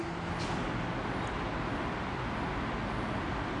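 Steady background noise: an even, constant hiss and rumble with no distinct events.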